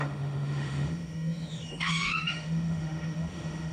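A brief high-pitched squeak with falling pitch about two seconds in, over a steady low hum, with a faint click at the very start.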